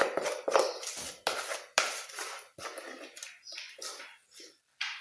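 A spatula scraping thick cake batter out of a mixing bowl, the batter dropping into a metal tube cake pan: a run of irregular scrapes and soft knocks.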